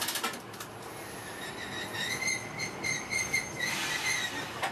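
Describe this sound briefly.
Streetcar running on in-street track, heard from inside the driver's cab: a steady rolling rumble with sharp wheel knocks over rail joints and crossings.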